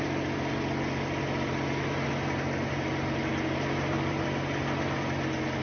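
Tractor-mounted blower sprayer running, its fan blasting spray mist: a steady mechanical hum under an even rush of air.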